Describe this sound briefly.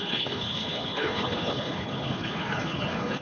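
Busy roadside market ambience.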